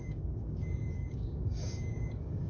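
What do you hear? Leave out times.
Steady low rumble of engine and road noise inside the cabin of a moving car.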